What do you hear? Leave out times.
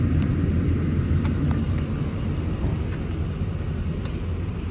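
A steady low rumble with a few faint clicks.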